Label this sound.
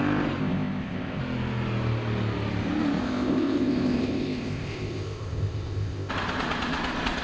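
car engine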